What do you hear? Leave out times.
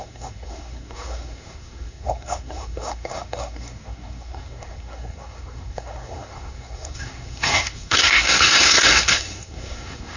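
Coloured pencil scratching on drawing paper in runs of short shading strokes.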